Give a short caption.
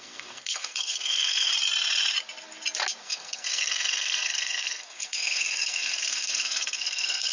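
Scattered metal clinks and light knocks as an old steel hammer head and tools are handled in a steel tray.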